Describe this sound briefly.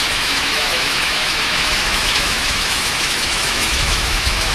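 Steady rain falling, an even hiss with a few sharp ticks of drops.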